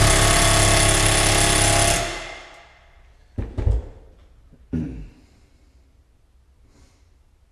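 Milwaukee cordless impact wrench hammering as it runs down the nut on a hydraulic cylinder's piston rod, for about two seconds before stopping. A few short knocks follow.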